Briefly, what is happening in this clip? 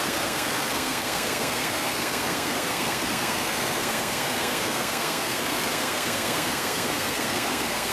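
Waterfall: a steady rush of falling water.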